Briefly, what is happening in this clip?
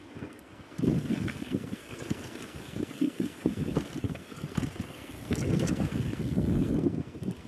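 Wind buffeting the action camera's microphone as a downhill mountain bike rolls fast down a dirt and gravel trail, with scattered clicks and rattles from the bike and tyres.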